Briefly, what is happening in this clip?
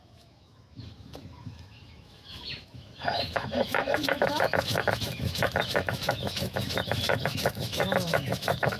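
Coriander seeds being ground on a sil-batta, a stone roller worked back and forth over a flat stone slab.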